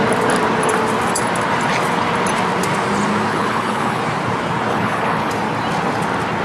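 Steady outdoor background noise, a constant hiss and hum, with a couple of faint clicks.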